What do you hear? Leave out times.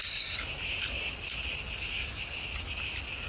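A few small sharp clicks and a brief rustle as steamed apple snails are handled and their shells picked at by hand, over a steady high insect chirring.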